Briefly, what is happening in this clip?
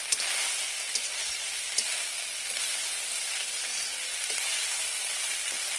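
Yellow parboiled rice sizzling in hot ghee in an iron kadai as a steel spoon stirs it: a steady high hiss with a few sharp clicks scattered through it.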